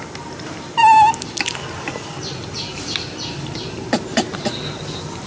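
Baby macaque giving two short, loud, wavering calls about a second and a half apart, followed by faint small clicks.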